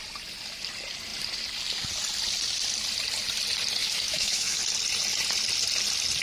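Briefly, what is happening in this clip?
Water from an Aquascape spillway bowl pouring over its lip into a garden pond.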